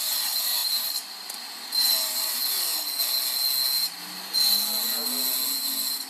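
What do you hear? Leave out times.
Homemade bench-mounted circular table saw ripping wooden boards lengthwise. A high, steady whine runs throughout.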